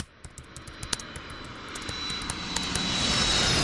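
Jet airliner noise heard from inside the cabin, fading in and growing steadily louder over a few seconds. A string of sharp clicks comes in the first second or so.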